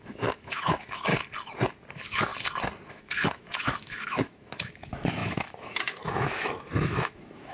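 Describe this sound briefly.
Close-miked biting and chewing of a large, crunchy purple crystalline slab: rapid, crackly crunches one after another, without a pause.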